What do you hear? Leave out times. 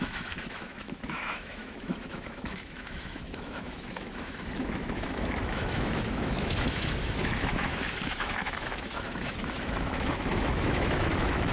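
Mountain bike rolling fast down a dirt forest singletrack, heard as wind rush buffeting a helmet-mounted GoPro's microphone over the tyre noise, with occasional sharp clicks and knocks.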